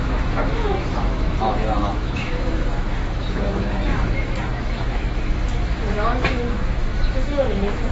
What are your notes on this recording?
Bun shop, Tourists, Traffic Sound, The weather is very hot